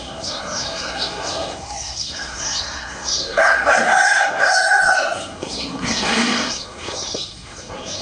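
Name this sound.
rooster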